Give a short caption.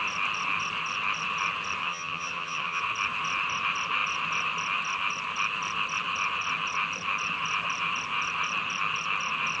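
Dense chorus of many small frogs (khiat) calling without pause.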